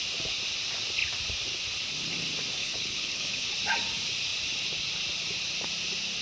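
Steady high-pitched outdoor hiss, with two short animal calls: a faint one about a second in and a louder one just before four seconds in.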